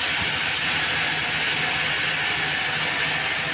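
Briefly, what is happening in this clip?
Band-saw mill running steadily, its blade cutting lengthwise through a mahogany log. A continuous hiss of the blade in the wood sits over a steady motor hum.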